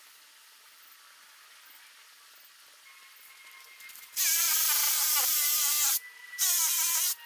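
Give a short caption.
Electric chainsaw cutting through branches in short trigger bursts.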